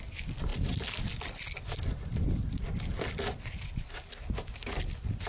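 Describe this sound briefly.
Masking tape being peeled off a car's painted hood.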